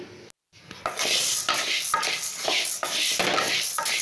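Spatula stirring dry barley grains in a metal kadai. The grains rattle and scrape against the pan in about three strokes a second, starting about a second in: the barley is being dry-roasted.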